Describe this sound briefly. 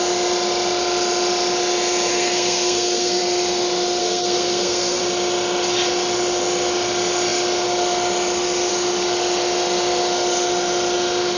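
Single-ended drum sander running with a steady hum and an even hiss.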